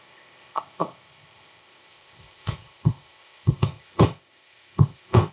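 Clicking at a computer: a couple of faint clicks about a second in, then about seven sharper, irregularly spaced clicks of mouse buttons and keys in the last three seconds.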